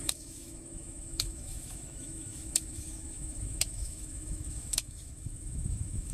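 Insects trilling steadily at a high pitch, with a sharp tick about once a second.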